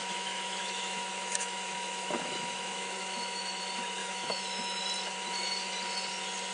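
Hot tip of a wood-burning pen being pressed into a polymer pistol grip to stipple it, giving a few faint ticks, about three spread over several seconds, over a faint steady hum.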